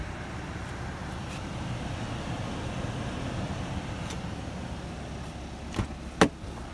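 Steady low rumble, with two sharp knocks about five and a half seconds in, the second louder.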